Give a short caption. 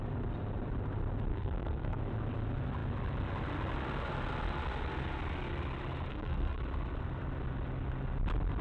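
Car engine and tyre noise heard from inside the cabin as the car climbs a steep road, a steady low rumble.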